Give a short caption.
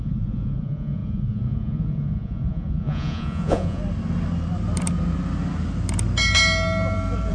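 Off-road 4x4's engine running in a loud, uneven low rumble as it works to climb a slippery, muddy track.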